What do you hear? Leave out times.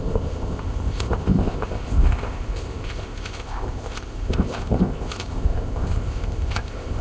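Car cabin road noise while driving in city traffic: a steady low rumble of engine and tyres, with scattered small knocks and rattles as the car rolls over the street surface.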